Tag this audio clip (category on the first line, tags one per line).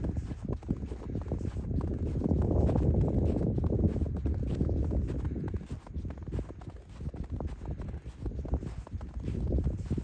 Soundscapes > Nature
footstep
breath
walking
snow
step
footsteps